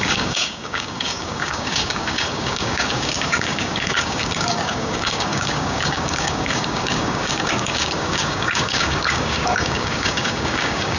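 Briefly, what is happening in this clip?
Staffordshire bull terrier cross chewing a rawhide bone: an irregular, continuous run of crunching and clicking from her teeth on the hide, with a few much louder sharp cracks.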